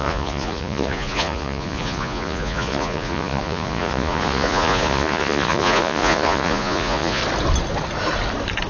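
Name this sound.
waves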